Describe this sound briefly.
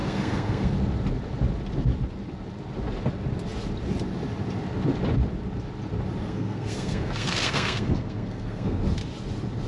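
Low rumble and crunching of a Tesla Model Y's tyres on snow-covered gravel, heard from inside the cabin, with scattered knocks and thumps as the car struggles to climb a snowy slope.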